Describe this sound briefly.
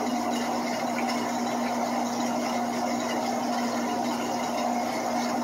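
Aquarium filtration equipment running steadily: a pump motor's constant hum under an even hiss of moving water.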